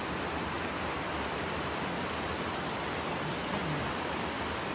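Creek water rushing steadily over rock ledges and small cascades.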